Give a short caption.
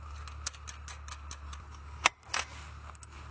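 Metal clinks and rattles of fence hinge hardware being fitted onto a chain link gate's metal frame.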